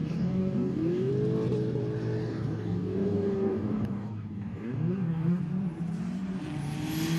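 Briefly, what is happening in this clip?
Drift cars sliding through a hairpin, tyres squealing. Several engines are heard at once, revving up and down in pitch again and again.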